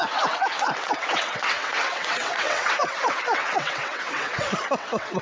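A large audience laughing and clapping. The claps and laughs thin out toward the end.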